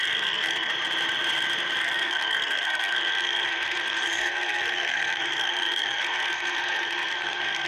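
Electric madhani (churner) motor running freely at full speed with a steady, high-pitched whine, its jammed shaft bush freed by cleaning. Near the end the sound drops and begins to fade.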